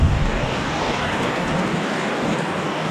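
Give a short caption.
Steady hiss of wind and water on a sailboat under way under spinnaker, with wind buffeting the microphone.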